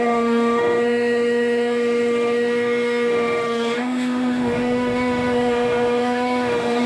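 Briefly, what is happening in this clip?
DeWalt oscillating multi-tool cutting into plywood: a steady, high, buzzing whine with small shifts in pitch, about 102 to 104 dBA at the tool.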